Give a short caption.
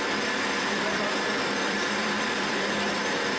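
CNC roll turning lathe cutting grooves in a steel roll: a loud, steady rushing machine noise with a constant low hum.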